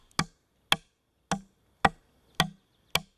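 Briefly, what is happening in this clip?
A hatchet chopping into fresh logs, stripping bark and cutting notches.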